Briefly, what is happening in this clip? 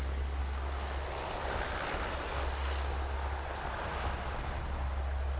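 Lockheed C-130H Hercules's four Allison T56 turboprop engines running, a loud, steady, deep propeller drone that swells and eases now and then.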